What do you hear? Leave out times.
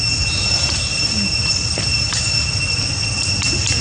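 Insects in the trees making a steady, unbroken high-pitched drone over a low rumble.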